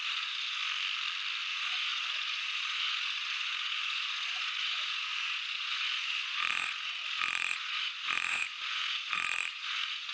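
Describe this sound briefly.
Outdoor animal chorus: a steady high-pitched droning chorus.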